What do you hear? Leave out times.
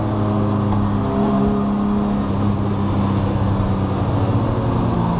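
Race car engine heard from inside the stripped, caged cabin, running hard around a road course: its pitch climbs and drops over and over with acceleration, gear changes and lifting for corners.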